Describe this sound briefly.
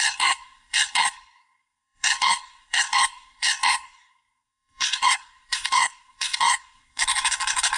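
Short high-pitched squeaks in twos and threes as a finger presses an alpaca's nose, each rising and falling in pitch.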